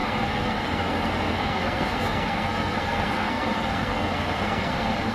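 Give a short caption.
Raboma radial drilling machine running with its spindle turning under power: a steady mechanical hum with several constant tones that holds evenly throughout.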